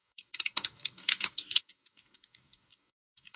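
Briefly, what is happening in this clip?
Computer keyboard typing over a video call.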